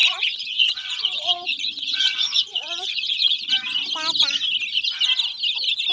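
A large flock of chicks peeping continuously, a dense chorus of short high chirps. Lower, bending calls cut in about once a second.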